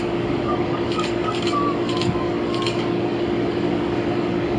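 A steady mechanical drone with one constant hum, and a few short, faint whistles and chirps over it.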